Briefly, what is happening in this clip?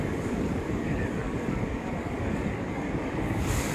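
Indian Railways passenger coach rolling through a station, heard from the coach doorway: a steady rumble of wheels and running gear.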